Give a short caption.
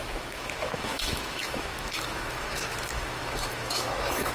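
Close-up chewing and wet mouth smacks of a person eating tender beef stew with rice by hand, a steady, irregular run of small sticky clicks and smacks.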